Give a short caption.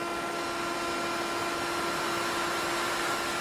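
Battery-powered electric motor and propeller of a Miniracewing FPV flying wing in flight, picked up by its onboard camera: a steady whine at an even pitch over a rushing hiss.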